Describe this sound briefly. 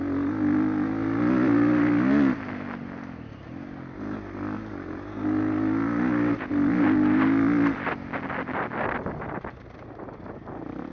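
Dirt bike engine being ridden on and off the throttle, its pitch repeatedly climbing and dropping back.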